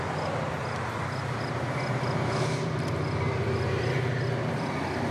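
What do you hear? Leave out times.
A lashup of EMD diesel-electric locomotives approaching on a freight train, their engines a steady low drone.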